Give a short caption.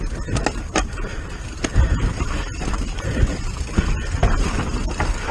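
Commencal Clash mountain bike riding fast down a dry, rocky dirt trail: tyres crunching over loose dirt and stones, with frequent knocks and rattles from the bike over bumps and a steady low rumble.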